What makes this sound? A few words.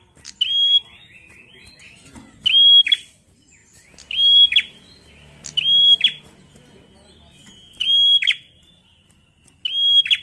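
songbird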